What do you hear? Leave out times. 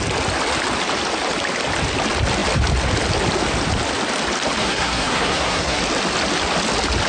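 Creek water running, a steady rushing sound of a stream flowing over rocks, broken now and then by low thumps of wind on the microphone.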